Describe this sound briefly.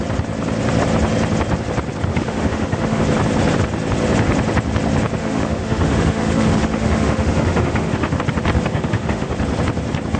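Bell UH-1 "Huey" helicopter in flight, heard from inside the cabin: the steady beat of its two-bladed main rotor over the drone of its turbine engine.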